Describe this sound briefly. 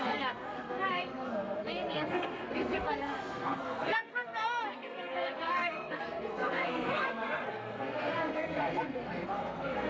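Chatter of many students' voices talking over one another, with no single clear speaker.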